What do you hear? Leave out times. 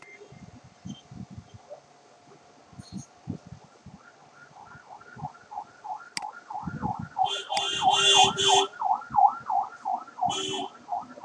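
A few sharp computer-mouse clicks as letters are picked on an on-screen keyboard.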